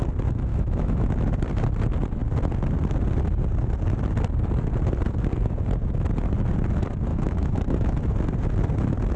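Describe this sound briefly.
Steady wind roar on the microphone of a camera mounted on a moving motorcycle cruising at road speed, with the motorcycle's running and road noise mixed in underneath.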